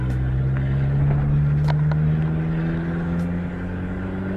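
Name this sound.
car engine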